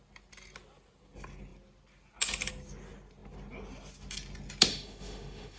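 Hard plastic clicks and scrapes of a Kyocera copier toner cartridge being handled and its end cap worked by hand, with two louder sharp clicks, about two and a half and five seconds in.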